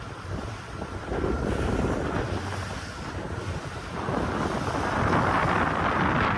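Motorboat underway: wind buffeting the microphone over the rush of water along the hull and a low rumble, the water rush swelling louder about four seconds in.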